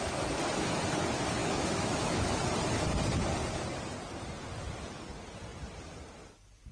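Floodwater rushing in a torrent: a dense, steady rush of water with wind buffeting the microphone. It fades over the last few seconds and cuts off about six and a half seconds in.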